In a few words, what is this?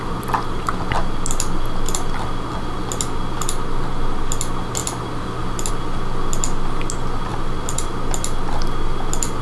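computer mouse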